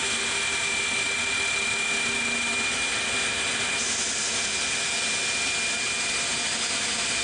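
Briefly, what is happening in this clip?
CNC stair routing machine's 7-horsepower router spindle running while its bit cuts into a wooden stair board, a loud steady machining noise with a high whine held throughout.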